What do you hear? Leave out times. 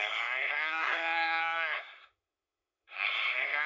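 A cow mooing.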